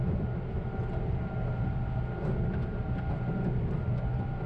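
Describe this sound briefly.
McCormick MC130 tractor engine running steadily under load, heard from inside its cab, as it pulls a 32-disc harrow through the field.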